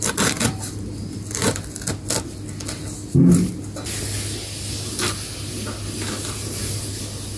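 Moringa leaves being cut with a blade in a steel bowl: scattered crisp cuts and rustling of wet leaves, with a louder knock about three and a half seconds in.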